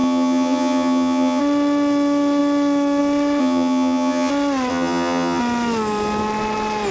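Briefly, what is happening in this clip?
An RC plane's motor and propeller running at a steady high whine, heard close up from a camera on the plane.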